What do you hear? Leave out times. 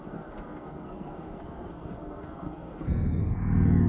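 Wind and tyre noise from a bicycle rolling on asphalt.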